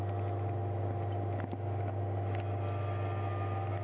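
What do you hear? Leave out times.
The Super Guppy's electrical inverters running just after switch-on.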